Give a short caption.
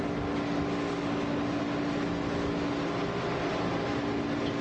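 Twin 200-horsepower boat engines running steadily under way.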